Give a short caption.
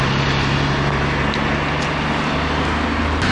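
A vehicle engine idles with a steady low hum.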